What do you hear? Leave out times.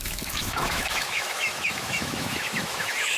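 Hands squeezing and mixing raw fish chunks in a steel bowl.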